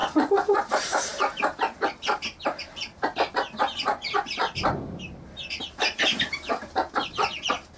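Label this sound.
hen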